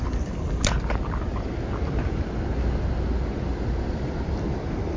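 Shimano Ci4+ 3000 spinning reel cranked fast to walk a topwater lure back, a steady rough whirring close to the microphone. A single sharp click about a second in.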